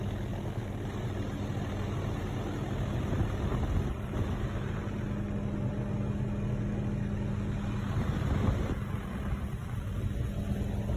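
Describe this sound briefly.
Helicopter engine and rotor running steadily in flight, heard from inside the cabin with the doors off, under a steady rush of wind.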